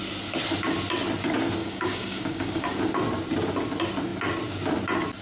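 Sliced onions and curry leaves frying in coconut oil in a clay pot, sizzling steadily, while a wooden spoon stirs them. From about half a second in, the spoon makes irregular scrapes and knocks against the clay, several a second.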